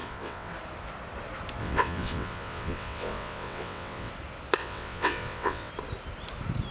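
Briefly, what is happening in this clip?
Scattered knocks and clinks of cooking vessels and utensils being handled, a few with a short metallic ring.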